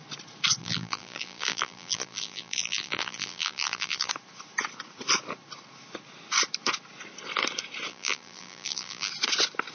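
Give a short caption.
Paper crinkling and rustling in short, irregular crackles as a sheet of paper is folded by hand and its creases pressed flat.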